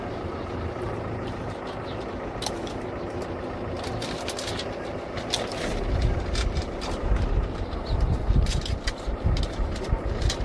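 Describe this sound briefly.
A vehicle engine running steadily close by, with scattered small metallic clicks and taps from work on a road bicycle's chain.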